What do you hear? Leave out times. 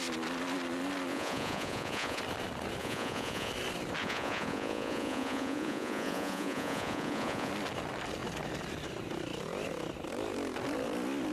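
Motocross bike engine revving up and down hard through the turns, its pitch rising and falling again and again, over a heavy rush of wind on a helmet-mounted microphone.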